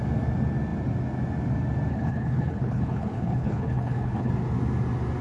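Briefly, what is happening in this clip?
Case 2555 cotton picker running steadily.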